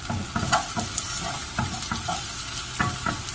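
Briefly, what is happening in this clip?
Sliced onions sizzling in a non-stick saucepan while a wooden spatula stirs them, scraping and knocking against the pan at irregular moments.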